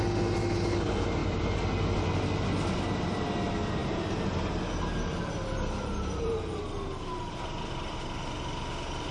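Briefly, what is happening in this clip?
Inside a 1996 Nova Bus RTS transit bus: the engine and drivetrain run loudly, with a whine that climbs as the bus pulls away.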